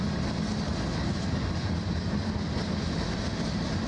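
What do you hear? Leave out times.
Empty covered grain hopper cars of a freight train rolling past close by.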